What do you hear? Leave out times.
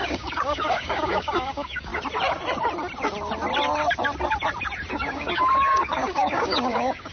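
A large flock of chickens clucking continuously, many short calls overlapping with no break.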